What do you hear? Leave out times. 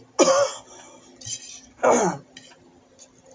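Metal spoon and fork clinking and scraping against a dish during eating, with scattered short clicks and mouth noises.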